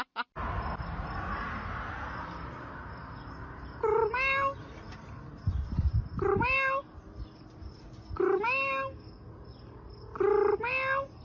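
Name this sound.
cat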